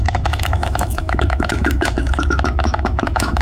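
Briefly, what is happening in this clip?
Buttons of a Nintendo Switch Pro Controller pressed over and over in quick succession: a dense, irregular run of small plastic clicks.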